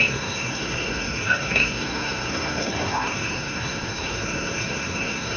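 Chorus of insects and frogs: a steady high-pitched insect trilling throughout, with frogs giving repeated two-note chirps, a low note followed by a higher rising one.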